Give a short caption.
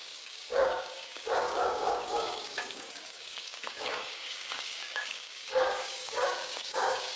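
Pork pieces deep-frying in a wok of hot oil, a steady sizzle.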